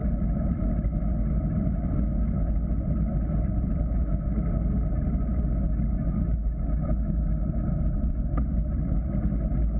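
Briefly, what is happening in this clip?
Wind rush and tyre-on-tarmac rumble on a GoPro Hero 3 mounted on a mountain bike coasting downhill: a loud, steady low rumble with no breaks.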